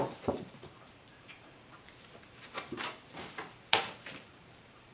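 Paper flashcards being handled: a few soft knocks and rustles, with one sharp tap about four seconds in.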